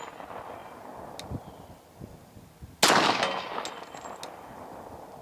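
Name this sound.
pistol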